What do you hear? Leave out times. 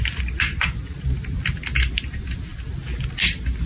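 Sharp plastic clicks from a Slice folding utility knife as a ceramic blade is fitted into its blade holder, five or so spread out.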